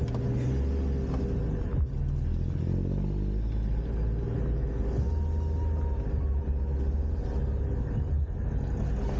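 Motor vehicle engine running while on the move, heard from on board with a heavy low rumble; its pitch climbs about two and a half to three and a half seconds in as it speeds up.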